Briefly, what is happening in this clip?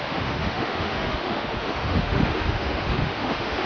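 Steady rushing wind noise on the microphone, with a few short low thumps.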